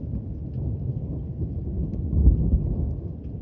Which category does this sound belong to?
Sound effects > Natural elements and explosions